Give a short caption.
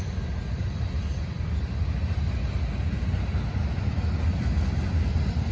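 Freight train cars rolling past on the rails: a steady low rumble that grows gradually louder.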